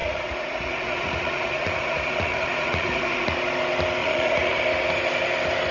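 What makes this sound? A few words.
machine motor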